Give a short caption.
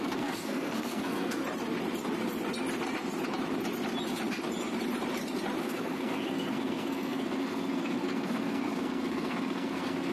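Tata Hitachi mini excavator's diesel engine running steadily under working load as the machine climbs onto and settles on a truck bed.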